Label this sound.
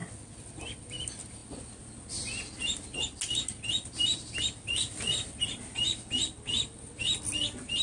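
bird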